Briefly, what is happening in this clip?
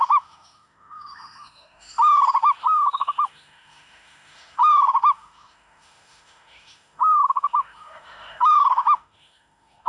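Zebra dove (perkutut) cooing.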